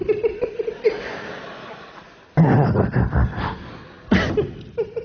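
A person laughing and chuckling in several separate bursts, each starting abruptly.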